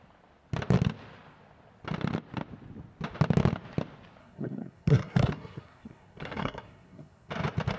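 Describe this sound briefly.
Daytime fireworks.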